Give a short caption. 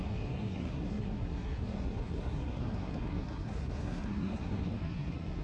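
Strong wind buffeting the microphone on an open beach, a loud steady rumble, with surf behind it and a faint wavering high whine on top.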